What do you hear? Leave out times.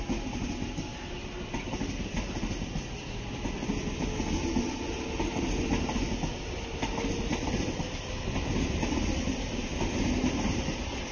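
South Central Railway suburban electric multiple-unit train passing close at speed: a steady rush of wheels running on the rails, swelling slightly as the coaches go by.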